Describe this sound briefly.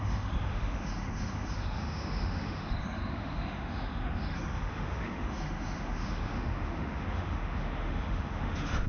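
Birds chirping and calling over a steady low rumble.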